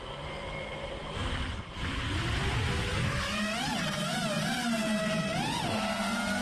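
FPV freestyle quadcopter's brushless motors (T-Motor 2206, 1750 kv, on 6S) and propellers whining. At first it is a rushing noise with a slowly rising tone; from about three and a half seconds in, the pitch swoops up and down again and again as the throttle is worked.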